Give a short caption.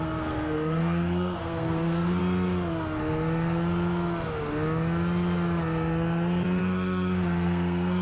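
PPT mini tank's 400cc two-stroke engine running hard as the machine is driven, its pitch rising and falling with the throttle.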